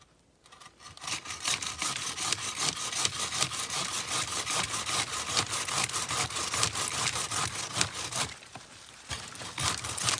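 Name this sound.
saw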